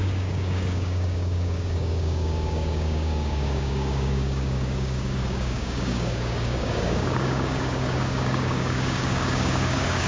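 Mercury Pro XS outboard motor running at speed on a speedboat, a steady engine note over the rush of water from the hull and wake. The engine note shifts slightly about five and a half to six and a half seconds in as the boat turns.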